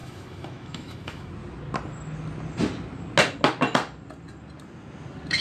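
Metal clinking as a rotavator ball bearing is worked loose and lifted out of its steel housing. There are a few light taps, then four quick sharp clinks about three seconds in, then a louder rattle just before the end, all over a steady low hum.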